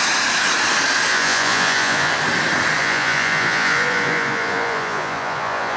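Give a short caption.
Twin turbofan engines of a Cessna Citation Bravo business jet taxiing: a steady jet whine and hiss.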